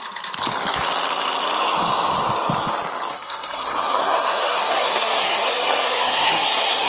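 Small electric motor and gearbox of a 1/18 scale RC rock crawler running, a steady high mechanical whine that eases off briefly twice as the throttle drops, with a few light knocks from the chassis or tyres on the wooden floor.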